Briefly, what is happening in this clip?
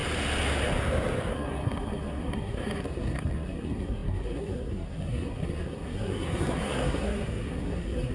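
Wind rushing over a helmet-mounted GoPro HD Hero's microphone while riding along a road, mixed with road noise.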